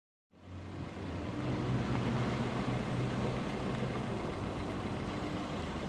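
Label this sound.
engine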